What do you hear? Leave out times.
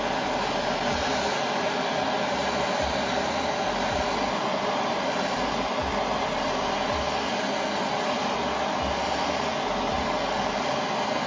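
Handheld propane torch burning with a steady hiss, its flame held on a steel motorcycle headlight bracket to heat it for bending back straight.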